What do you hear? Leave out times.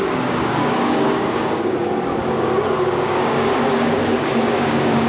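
Several IMCA SportMod dirt-track race cars' V8 engines running at racing speed around the oval, the sound swelling and easing as the cars pass.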